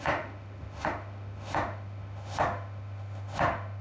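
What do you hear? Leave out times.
Chef's knife chopping carrot and onion on a wooden cutting board.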